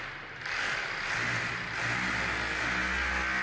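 Electric drill with a masonry bit boring into a solid wall, running at full speed. It cuts in abruptly, dips briefly about half a second in, then runs steadily and eases off at the end.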